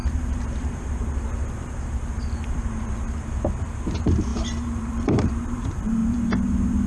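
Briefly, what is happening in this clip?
Bass boat's bow-mounted electric trolling motor running with a steady whine.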